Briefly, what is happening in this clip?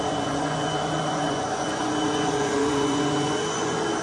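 Hoover WindTunnel 3 High Performance Pet upright vacuum cleaner running on carpet: a steady motor and airflow whine with a thin high tone, its lower hum dipping slightly in pitch now and then.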